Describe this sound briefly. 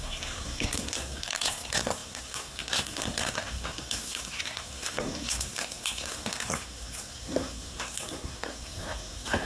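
Chewing and biting into soft, thick s'more cookies topped with toasted marshmallow.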